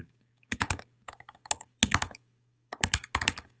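Typing on a computer keyboard: quick runs of keystrokes in four short groups with brief pauses between.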